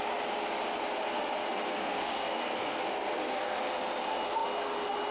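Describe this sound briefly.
Vacuum cleaner running steadily, a steady whine over the rush of air at its hose nozzle, which is aimed at a bug on a wall to suck it up.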